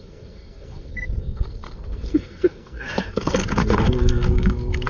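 A freshly landed grunter (gerut) being handled with a fish lip grip: sharp clicks and rattles of the grip and line from about halfway in, then a steady croak lasting about a second near the end, the grunting call of the fish out of the water. Low wind rumble on the microphone runs underneath.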